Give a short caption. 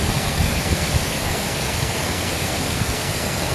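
Steady rush of water flowing over a low dam spillway and across rocks, with irregular low rumbles underneath.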